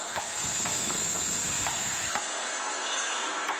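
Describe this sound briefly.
A train recording, most likely a steam locomotive, with a steady hiss and rush of a train running.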